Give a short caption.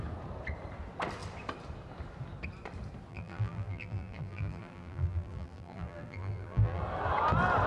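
Racket strikes on a shuttlecock during a long badminton rally.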